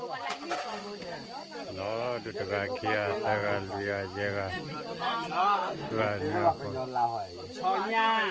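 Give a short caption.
Several people talking, their voices overlapping in casual conversation, with a thin steady high-pitched tone behind them.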